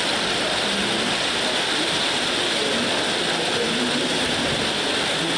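Steady, even background hiss of an indoor riding hall, with no distinct sounds standing out.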